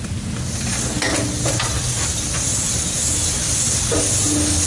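A wheeled cart rolling across the floor with a low rumble, under the hiss of chalk scraping along a chalkboard as it is drawn up and down in a wave. A couple of sharp clicks come about a second in.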